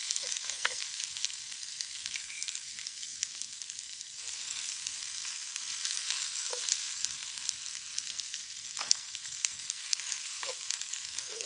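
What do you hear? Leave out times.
Chopped vegetables sizzling in a frying pan over a wood fire: a steady hiss, with a spatula clicking and scraping against the pan now and then as they are stirred.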